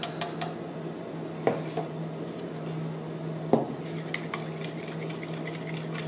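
A stirrer moving through melted soap base in a plastic pitcher, tapping and scraping against its sides, with two sharper knocks about one and a half and three and a half seconds in. A steady low hum runs underneath.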